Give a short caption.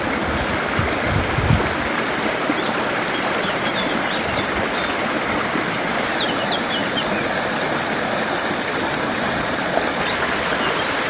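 Shallow river water running steadily over rocks, with small birds chirping a few times.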